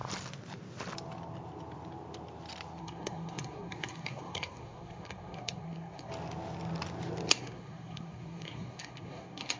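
Light clicks and clacks of a folding camp chair's pole frame being snapped together and fitted into its hubs, one sharper knock about seven seconds in.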